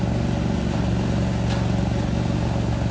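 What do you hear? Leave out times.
Leaf vacuum loader's engine running at a constant speed, with a steady rushing hiss from its intake hose as dry leaves are raked into it.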